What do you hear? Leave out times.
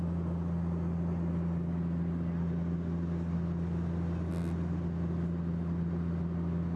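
Turboprop airliner's engines and propellers droning steadily: a constant low hum carrying a strong, unchanging deep tone.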